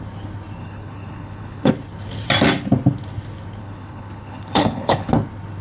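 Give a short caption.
Irregular clinks and knocks of kitchen utensils and mixing bowls being handled, in scattered clusters with short gaps between them.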